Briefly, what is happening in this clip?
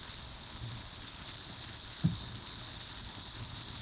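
A loud, steady, high-pitched drone of a jungle insect chorus. A few faint chirps and soft low knocks come and go beneath it.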